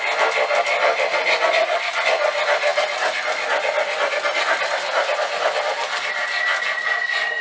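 MTH Rail King Pennsylvania 2-8-0 O-gauge model steam locomotive's Proto-Sound 2.0 sound system chuffing in a steady rhythm, with its wheels running on the metal track. Near the end a single high steady tone sounds for about a second and a half. Then the locomotive stops, and the sound drops to a quieter steady hiss.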